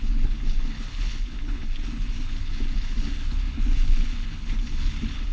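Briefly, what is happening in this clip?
A Jeep driving, heard from a mirror-mounted camera: a heavy, uneven low rumble of wind buffeting the microphone over engine and tyre noise.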